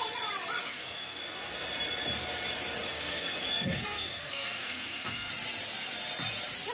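Machine-shop noise: a steady hiss and whine of metalworking machinery, with a few short squeals near the start and several dull knocks, the loudest about three and a half seconds in.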